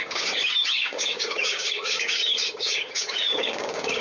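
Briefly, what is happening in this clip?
A flock of budgerigars chattering and squawking without pause. Frequent short clicks and occasional wing flutters are mixed in.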